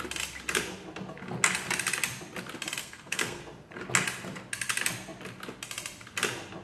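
A 1916 Burroughs Class 3 adding machine's mechanism clattering as its hand lever is worked. There are about six bursts of rapid metallic clicking from its sliders and register.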